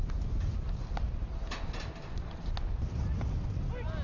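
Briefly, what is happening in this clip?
Outdoor ballpark ambience dominated by wind rumbling on the microphone.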